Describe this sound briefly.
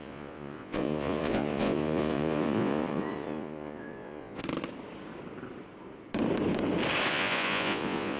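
A 500-gram, 34-shot fan-shaped fireworks cake firing.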